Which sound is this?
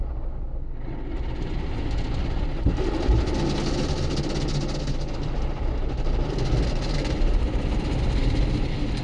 Sound effects > Other
The sound of an automatic car wash from inside the car recorded on my phone microphone the OnePlus 12R
automatic-car-wash, car